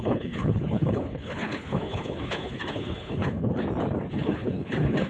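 Crawler excavator's diesel engine running under load while its toothed bucket scrapes and pushes dry soil into a mound, with frequent short scrapes and knocks over the steady engine noise.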